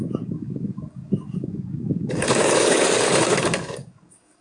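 Janome electric sewing machine stitching in one steady run of about a second and a half, starting a couple of seconds in. Before that run there are softer handling sounds as the fabric is repositioned under the presser foot.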